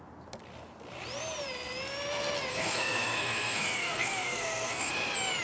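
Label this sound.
drill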